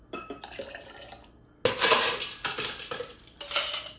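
Ice cubes scooped and dropped into a stainless steel cocktail shaker tin, clattering in several loud bursts starting about one and a half seconds in, after a few faint metal clinks.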